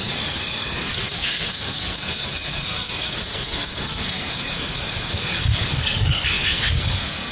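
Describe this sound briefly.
Insects chirping.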